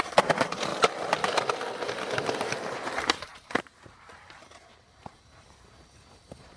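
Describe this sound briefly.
Skateboard rolling, its wheels rumbling over the ground, broken by many sharp clacks of the board popping and landing.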